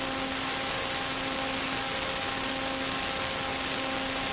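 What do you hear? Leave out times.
Steady electrical hiss with a constant hum of several stacked tones.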